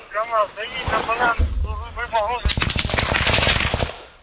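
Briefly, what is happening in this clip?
Gunfire in a trench fight.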